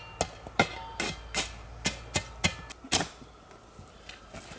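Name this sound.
knocks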